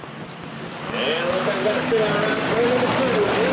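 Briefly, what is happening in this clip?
A pack of IMCA Hobby Stock race cars running on a dirt oval, their engines close by and rising and falling in pitch as they pass, with a public-address announcer's voice underneath.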